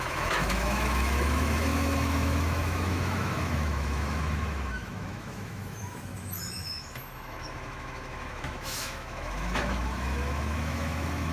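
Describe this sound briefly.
Side-loader garbage truck working: its diesel engine repeatedly revs up and settles to drive the hydraulic bin-lifting arm, with pitch rising and falling. A few sharp hisses and knocks come as bins are lifted and tipped.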